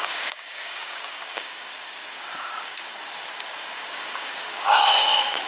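Steady rain from a thunderstorm, with scattered sharp drip ticks. The rain noise is heavier for the first half-second, then drops suddenly to a softer hiss. About four and a half seconds in comes a brief, louder sound.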